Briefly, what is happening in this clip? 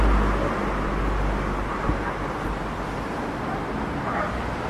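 Road traffic passing along a street: a steady wash of car noise.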